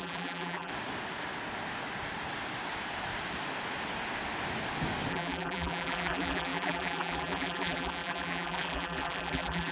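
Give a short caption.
Surf washing in over shoreline rocks, a steady rush of water, with gusty wind buffeting the microphone.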